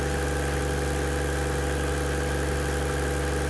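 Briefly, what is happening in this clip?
Toyota 1HZ 4.2-litre inline-six diesel idling steadily at a constant speed on its first running checks after a rebuild, with the oil pressure being watched on a test gauge.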